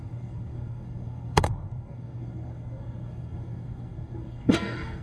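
A steady low hum, with a single sharp click about a second in and a short burst of voice near the end.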